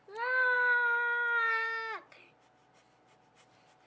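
A toddler's single long, high-pitched squeal of about two seconds, held on one pitch and dropping away at the end.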